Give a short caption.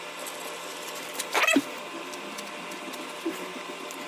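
Razor blade cutting a leather toe cap.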